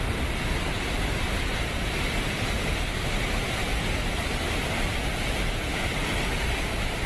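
Steady rushing noise of water flowing through a pipeline driven by a running pump.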